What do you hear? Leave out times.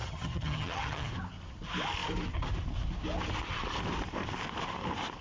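Crinkling and rustling of plastic ground sheeting under someone crawling on hands and knees, with many small crackles.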